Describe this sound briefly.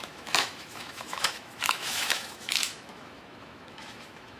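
Hands opening a small cardboard blind box and pulling out the sealed foil bag inside: crisp crinkling and rustling with sharp clicks, in three spells.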